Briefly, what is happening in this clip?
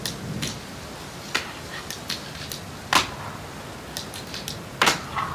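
A fingerboard clicking and clacking on a flat wooden ramp board as tricks are popped and landed, at irregular intervals, over a steady hiss.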